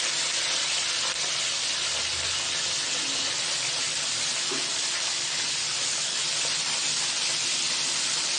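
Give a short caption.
Raw beef shank pieces frying in hot oil in a large metal karahi.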